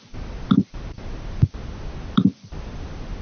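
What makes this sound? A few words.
mouse click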